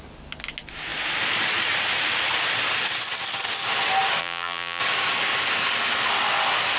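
Steady mechanical whirring from an OO gauge Bachmann Class 90 model electric locomotive, starting about half a second in and running evenly after that.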